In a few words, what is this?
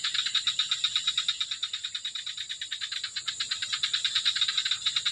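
frog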